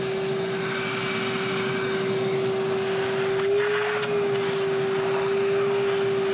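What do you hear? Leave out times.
Shop vac running steadily with a constant motor whine, sucking residual water and debris out of the dishwasher's sump through the drain-pump port.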